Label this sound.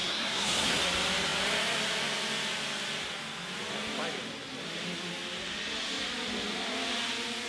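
quadcopter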